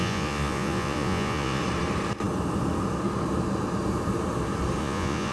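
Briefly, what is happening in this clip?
Boeing 737 jet engines running as airliners land and move along the runway, a steady loud jet noise.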